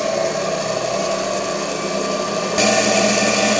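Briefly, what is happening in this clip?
Washing-machine universal motor spinning at very high speed on a 12 V battery, its field winding disconnected so the armature alone keeps it turning.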